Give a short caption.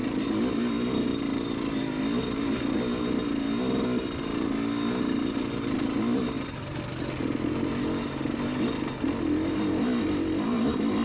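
ATV engine running on a trail ride, its pitch rising and falling with the throttle.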